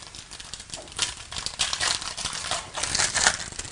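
Foil trading-card pack being torn open and crinkled by hand: a faint run of crackling tears starting about a second in, loudest near the end.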